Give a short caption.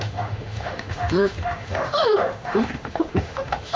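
26-day-old puppies chewing and tearing raw meat on the bone, with many short whines and squeals.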